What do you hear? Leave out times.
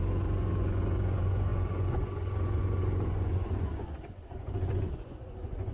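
Golf cart being driven: a steady low drone from the drive, with a higher tone that rises and falls several times as it speeds up and slows.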